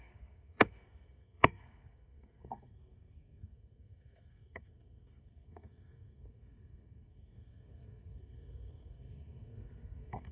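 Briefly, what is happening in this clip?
Extrema Ratio Tuscan knife being batoned through a thick stick.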